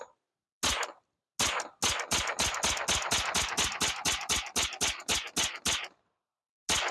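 Kalashnikov USA KR9 9mm direct-blowback carbine firing semi-automatic: a few single shots about a second apart, then a rapid string of about five shots a second for some four seconds, a short pause, and another quick string near the end.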